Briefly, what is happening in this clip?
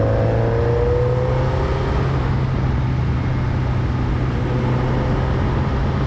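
Motorcycle engine running under way.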